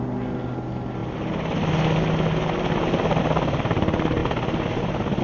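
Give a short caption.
Piasecki X-49A SpeedHawk compound helicopter flying low, its rotor and engines giving a steady droning hum mixed with the rush of its ducted tail propeller.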